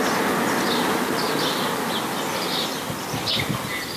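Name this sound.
wasp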